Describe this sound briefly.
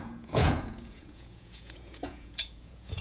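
Slip-joint grips working a plastic collar off a radiator lockshield valve stem: several short scraping rubs.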